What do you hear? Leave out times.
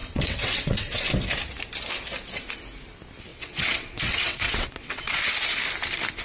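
Baking parchment crinkling and rustling under hands that press and smooth a layer of minced meat flat on it, in irregular bursts, with a few dull pats of the hands on the meat.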